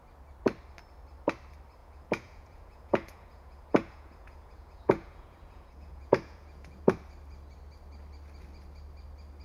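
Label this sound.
axe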